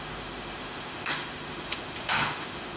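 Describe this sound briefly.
Hermes Baby portable typewriter worked by hand.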